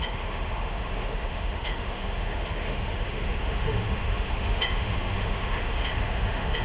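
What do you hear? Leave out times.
Steady low hum and hiss of a police patrol car's cabin with the engine idling, with a few faint, irregular clicks.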